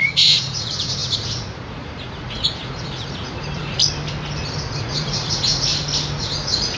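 Small songbirds chirping and twittering in a forest, many short high calls one after another, busiest in the first second and again near the end, over a faint steady low hum.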